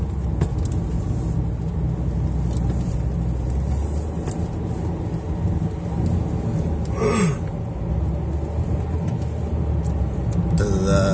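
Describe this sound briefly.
Steady low road and engine rumble heard from inside a moving car's cabin.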